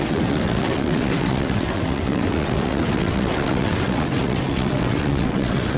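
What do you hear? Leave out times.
Freight cars of a long CSX mixed freight rolling past: a steady, loud rumble of wheels on rail, with scattered clicks as wheels cross rail joints.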